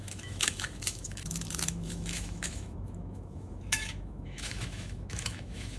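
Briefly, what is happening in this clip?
Flatbread being torn into pieces by hand over a bowl of soup, a long run of sharp crackles and tearing sounds.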